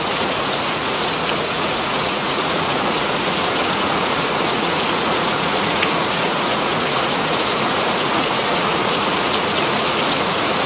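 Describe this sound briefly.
Steady rain falling: an even hiss with the patter of single drops scattered through it.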